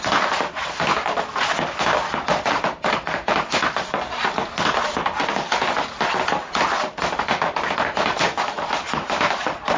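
Hockey stick blade stickhandling a puck on a plastic dryland training mat: rapid, irregular clicks and taps of the puck against the blade and the mat, several a second.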